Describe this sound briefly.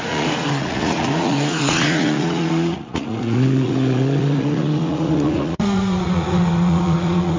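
Mitsubishi Lancer Evolution rally cars' turbocharged four-cylinder engines accelerating hard, one car after another. Each runs up through the gears, with the revs climbing in steps and dropping back at every shift.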